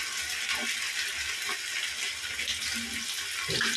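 Batter-coated cauliflower pieces deep-frying in hot oil in an aluminium pan: a steady sizzle with fine crackling. A wire skimmer is stirred through the oil near the end.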